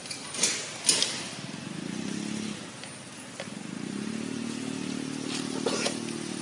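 A vehicle engine running steadily at a low pitch, fading briefly and then coming back stronger. It follows two sharp knocks about half a second in.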